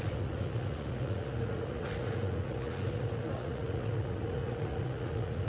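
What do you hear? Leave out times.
Steady, loud drone of factory machinery: a low hum with a constant mid-pitched tone held through it, and a few light clicks and rustles now and then.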